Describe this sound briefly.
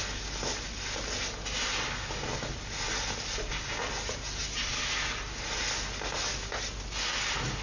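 Hands squeezing and kneading a heap of baking soda: a continuous run of soft, irregular crunches as the powder packs and crumbles between the fingers.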